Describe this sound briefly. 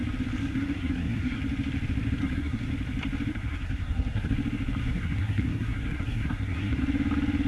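Kawasaki KLE 500's parallel-twin engine running at low revs on a rough gravel trail.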